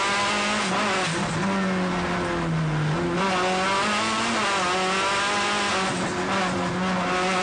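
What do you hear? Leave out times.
Audi A3 hillclimb car's engine heard from inside the cabin, driven hard, its note climbing and dropping over and over through the gears.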